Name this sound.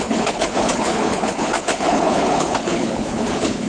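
train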